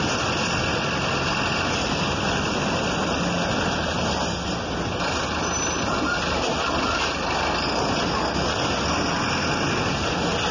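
City bus driving, heard from inside the cabin near the driver: steady engine hum and road noise, with a couple of short knocks about halfway through.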